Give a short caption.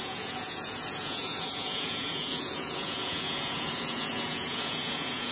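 A PE helical corrugated pipe extrusion line running.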